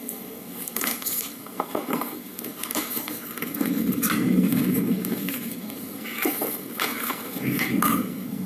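Cardboard packaging and a plastic charging cable handled: scattered clicks and taps with stretches of rustling as a charging cable is pulled from a white cardboard box insert, the sharpest click near the end.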